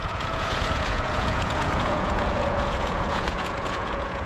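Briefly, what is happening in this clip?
A road vehicle passing by.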